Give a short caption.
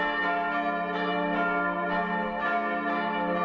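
Several church bells swinging and ringing together in a full peal, their strikes overlapping into a dense, continuous clangour of many pitches.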